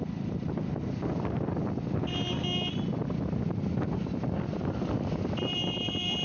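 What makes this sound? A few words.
vehicle horn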